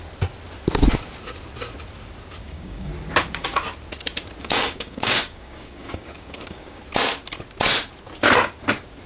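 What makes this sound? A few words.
nail gun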